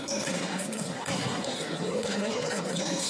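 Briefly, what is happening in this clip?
Indoor basketball game on a hardwood court: a basketball bouncing irregularly on the floor, short high sneaker squeaks, and players' distant voices, all ringing in a large gym hall.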